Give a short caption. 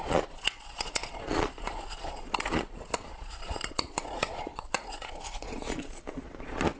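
Shaved ice being crunched and chewed, with a spoon scraping and scooping through the ice in a glass bowl: many quick crisp crunches and crackles in a row, without a pause.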